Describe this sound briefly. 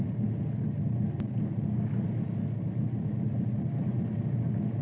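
A steady low rumbling drone, even in level throughout.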